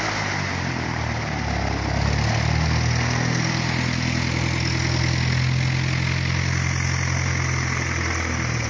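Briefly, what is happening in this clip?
Cessna light plane's piston engine and propeller running at low taxi power as it taxis in and turns.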